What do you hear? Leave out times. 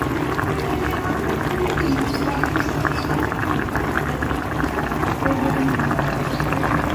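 Soy sauce and calamansi sauce simmering around fried tilapia in a pan, with a steady bubbling and fine crackling.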